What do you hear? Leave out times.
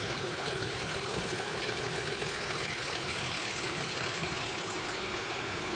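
English Electric Class 20 and Class 37 diesel locomotives pulling away under power, their engines running loud and steady.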